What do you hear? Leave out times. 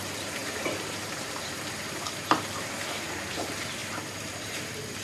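Egg korma gravy sizzling in oil in a pan as thick milk is poured in and stirred with a silicone spatula.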